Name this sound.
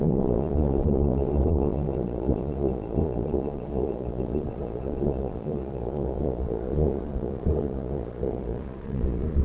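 thunder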